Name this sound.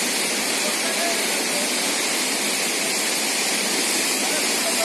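river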